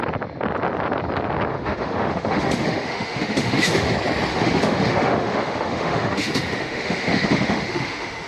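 Electric passenger train passing close by at speed: a continuous rush of wheels on rail with repeated clicks as the wheels cross rail joints. It is loudest in the middle as the coaches go by and eases off near the end as the train moves away.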